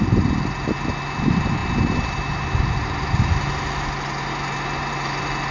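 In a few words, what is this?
fire engine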